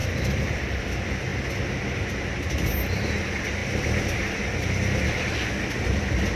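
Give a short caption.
Jeepney's engine and road noise as heard from inside the passenger cabin while riding: a steady low rumble with a hiss of wind and tyres, rising and falling a little with speed.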